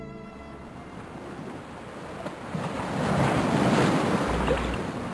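Ocean waves washing, with some wind, swelling up about three seconds in.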